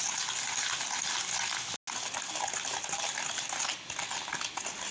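Wire whisk beating butter and powdered sugar together in a stainless-steel bowl: quick, irregular scraping and clicking of the wires against the metal. There is a brief break to silence about two seconds in.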